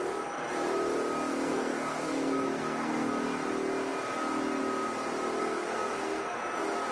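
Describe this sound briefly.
Walk-behind floor sander running steadily as it sands a hardwood floor, its motor hum wavering slightly with a steady high whine above it.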